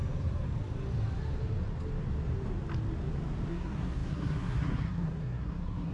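Road traffic close by: vehicle engines running in a steady low rumble, with one vehicle passing louder about four and a half seconds in.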